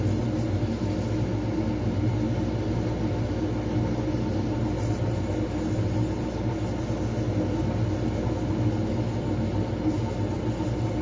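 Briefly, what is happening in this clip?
Wood lathe running at a steady speed, spinning a resin pen blank while a paper towel is held against it to apply the finish. A steady machine hum with several held tones and no change in speed.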